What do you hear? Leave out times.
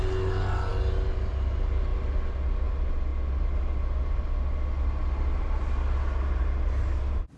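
Wind and road noise inside a moving van or truck cab with the window open: a loud, deep, steady rumble of engine and tyres under a rushing hiss, changing abruptly several times where the clips are cut.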